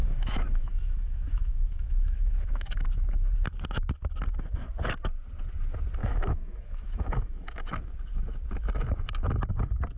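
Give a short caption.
Seawater gurgling and splashing around a camera as it moves through the surface and back under, over a heavy low rumble. There are many short splashes and knocks throughout.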